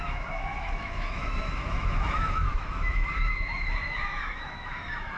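Several riders screaming and shouting together over the low, steady rumble of the Expedition Everest roller coaster train running on its track. The screams are loudest in the middle.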